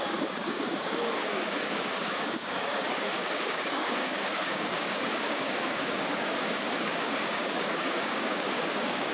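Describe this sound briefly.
Niagara Falls: a loud, steady rush of water pouring over the brink of the falls.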